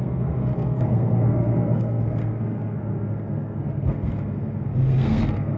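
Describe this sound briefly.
A car driving, heard from inside: a steady low engine and road drone, with a few faint ticks now and then.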